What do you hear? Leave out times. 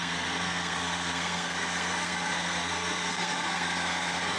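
Kubota tractor's diesel engine running steadily under load while pulling a rotary tiller through the soil. It grows steadily louder as the tractor comes closer.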